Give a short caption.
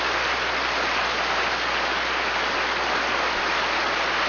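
Large audience giving a standing ovation: dense, steady clapping with no break.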